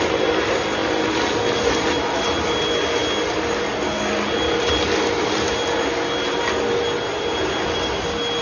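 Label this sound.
vacuum cleaner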